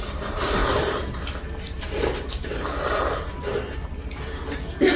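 People slurping ramen noodles from their bowls, in drawn-out slurps about half a second in and again around two to three seconds in.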